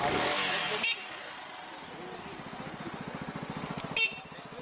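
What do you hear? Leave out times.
Kanuni Phantom 180 motorcycle engine idling with a steady, even beat.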